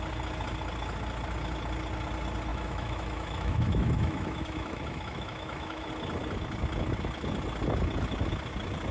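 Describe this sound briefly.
DAF XF 6x2 tractor unit's six-cylinder diesel engine idling steadily.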